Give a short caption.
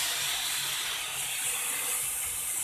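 Compressed air hissing from the pneumatic fitting of an industrial circular-hemming sewing machine.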